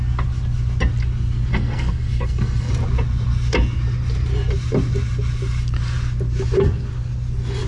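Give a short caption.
1963 VW Beetle front brake drum and hub being handled and slid onto the spindle.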